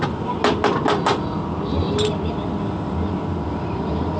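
Sharp metallic knocks of a hand tool striking the sheet-metal sill and floor of a Daihatsu Charade G11 body: about five quick strikes in the first second and a half, then one more about two seconds in.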